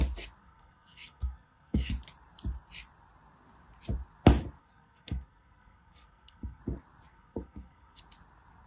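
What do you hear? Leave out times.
Craft knife cutting and scraping through a moulded piece of kinetic sand: a string of short, irregular crunches.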